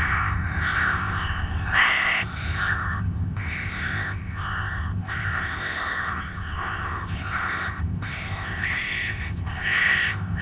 Ploughing ... with bird calls from rook ... carrion crow ... corn bunting ... pheasant ... open lavalier mics clipped to hedgerow ... there had been a peregrine around earlier so the birds may have still been agitated ...
Malton, UK, 29 November 2016, 08:30